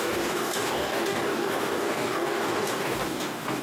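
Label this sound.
machine hum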